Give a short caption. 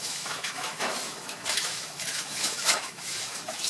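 Piglets and their sow tearing and chewing banana leaves: a fast, irregular run of crunching, ripping and leaf rustling.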